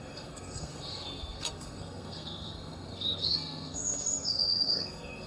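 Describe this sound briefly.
Small birds chirping repeatedly, short downward-sweeping calls, over a steady low background rumble.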